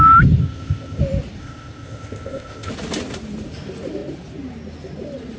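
Budapest highflyer pigeons cooing in low, wavering calls. A short, steady, high beep at the very start is the loudest sound, and there is a brief rustle about two and a half seconds in.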